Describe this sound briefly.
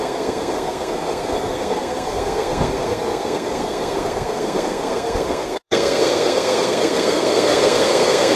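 Water of the Aveyron river rushing over a low weir: a steady, even rushing sound.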